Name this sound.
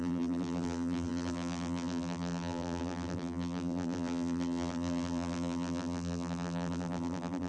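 race car engine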